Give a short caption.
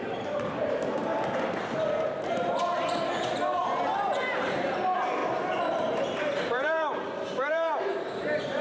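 Basketball bouncing on a hardwood gym floor during play, amid spectators' talk and shouts that echo around a large hall.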